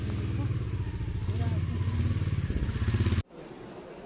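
Small two-wheeler engine running steadily with wind noise, heard while riding on it; the sound cuts off abruptly about three and a half seconds in, replaced by the quieter murmur of voices inside a store.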